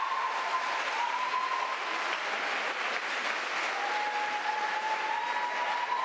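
An audience applauding steadily, with high voices cheering over the clapping at times.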